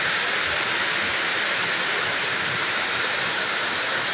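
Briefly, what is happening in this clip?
Fast mountain river rushing steadily over a stony bed.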